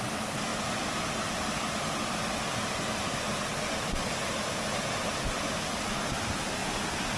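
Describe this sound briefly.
Mountain stream rushing and splashing steadily over rocks and small cascades.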